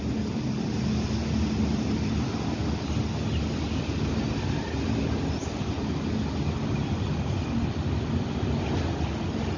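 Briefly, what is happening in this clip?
Diesel locomotive engine running with a steady low rumble, heard at a distance.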